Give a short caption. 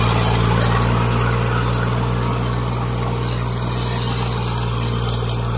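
Farm tractor's diesel engine running steadily under load as it pulls a tine cultivator through dry soil, growing fainter as the tractor moves away.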